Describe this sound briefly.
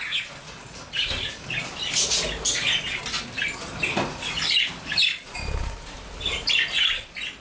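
Budgerigars chirping and chattering in many quick, short calls, with bursts of wing flapping now and then.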